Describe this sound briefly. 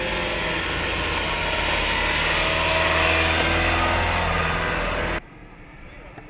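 Jeep Cherokee driving slowly over a dirt and rock trail: engine running with the rumble and crunch of tyres on the trail surface.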